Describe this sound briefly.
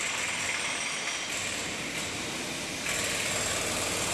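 Pneumatic chipping hammer breaking up concrete, running continuously.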